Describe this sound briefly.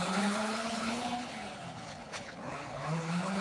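Zenoah 26cc two-stroke engines of 1/5-scale FG Mini Challenge RC cars racing, revving up on the straights and dropping off into the corners over and over.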